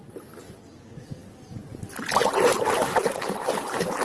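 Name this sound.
water splashing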